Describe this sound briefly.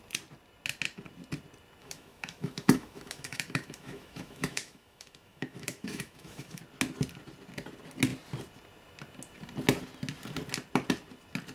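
Thin metal screwdriver tapping, clicking and scraping against the pins, wire terminals and metal plate of a radio circuit board as it is pried apart, in irregular light clicks.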